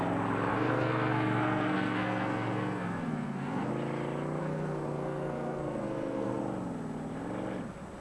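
Drag boat engine running, its pitch climbing at first, then dropping briefly and climbing back about three and a half seconds in and again near the end, as the throttle is eased and reapplied.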